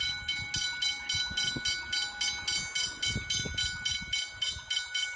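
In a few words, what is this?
crossing bell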